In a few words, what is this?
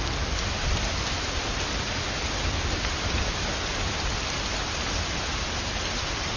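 rain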